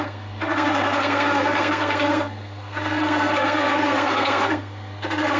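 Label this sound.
wood lathe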